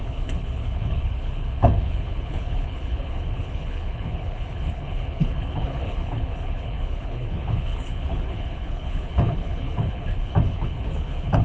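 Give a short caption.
Passenger train running, heard from inside the carriage: a steady low rumble.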